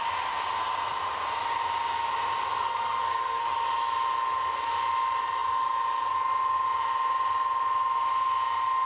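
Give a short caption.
Ilyushin Il-76MD's four turbofan engines running at taxi power as the freighter rolls past: a steady high whine over a rushing hiss.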